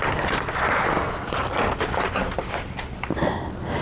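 Paper rustling, with scattered light clicks and taps, as a page of a book is turned and handled.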